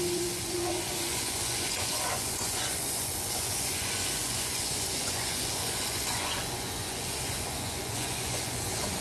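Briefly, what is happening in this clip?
Marinated beef and lemongrass sizzling as they are stir-fried in a metal pot to sear and firm up the meat, with scattered clicks of chopsticks and a spoon against the pot.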